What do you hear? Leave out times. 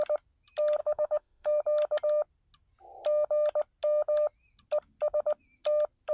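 Morse code (CW) from a Xiegu X6100 transceiver: a single steady beep of about 600 Hz keyed on and off in runs of dots and dashes.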